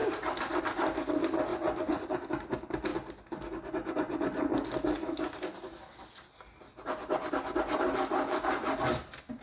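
A flat wooden stick rubbed quickly back and forth over a rub-on transfer's backing sheet on a hat box, burnishing the transfer down. The strokes are rapid and dry, ease off about five and a half seconds in, then pick up again.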